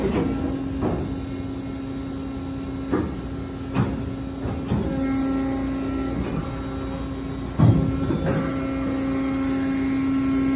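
Nissei FV560 injection molding machine running through its cycle: a steady mechanical hum with clunks and knocks as the mold opens and closes, the loudest knock a little past seven seconds in.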